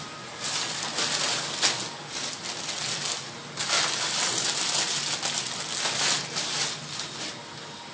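Rustling and crinkling of cloth being handled and unfolded, in irregular spells that are loudest in the middle and die down near the end.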